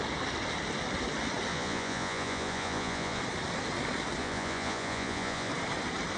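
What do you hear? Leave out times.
Small waterfall: water pouring over a rock ledge and rushing across a sloping rock bed just in front of the microphone. It makes a loud, steady rush.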